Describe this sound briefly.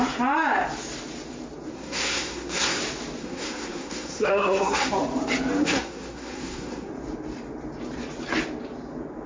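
Scattered knocks and clicks of things being handled in a kitchen.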